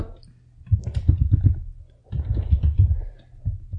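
Typing on a computer keyboard: two quick runs of keystrokes, the first starting about a second in, the second just past halfway.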